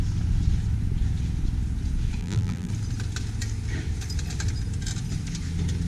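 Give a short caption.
Steady low mechanical rumble with a few faint ticks.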